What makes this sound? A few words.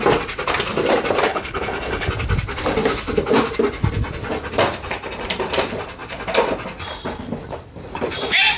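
dog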